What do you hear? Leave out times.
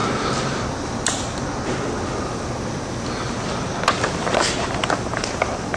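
Scattered light clicks and taps over low, steady background noise.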